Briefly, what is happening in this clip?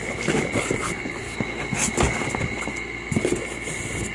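Cardboard shipping box and the boxed airsoft rifle inside it being handled: irregular scrapes, rustles and knocks of cardboard.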